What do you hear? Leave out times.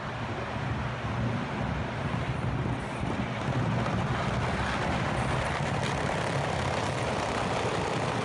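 HO scale model train running on the layout's track: a steady rolling rattle of wheels and motor.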